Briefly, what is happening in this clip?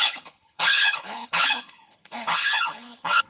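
Tokay gecko calling.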